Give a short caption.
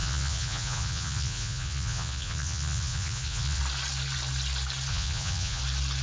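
Battered fish fillets deep-frying in olive oil: a steady sizzling crackle of bubbling oil.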